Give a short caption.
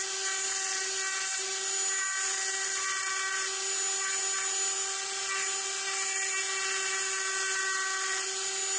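Handheld pen-style rotary tool running steadily at a high, constant pitch as its fine bit engraves letters into a thin wooden bookmark, with a hiss from the bit cutting the wood.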